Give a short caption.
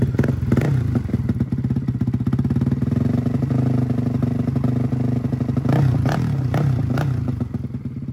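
Custom 300cc big-bore, stroker-crank Honda Grom single-cylinder engine, just started, running through an aftermarket exhaust.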